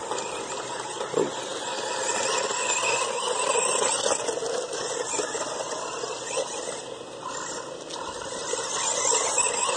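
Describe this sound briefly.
Electric motor and gears of a 1/12-scale two-wheel-drive RC truck whining as it is driven, the pitch rising and falling with the throttle.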